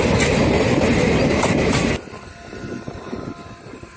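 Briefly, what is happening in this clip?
WDM-3A diesel locomotive and its passenger coaches passing at speed close by, a loud rush of engine and wheel noise with the coach wheels clattering over the rail joints.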